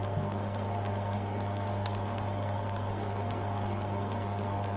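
Steady electrical mains hum with faint hiss: room tone. Nothing else happens.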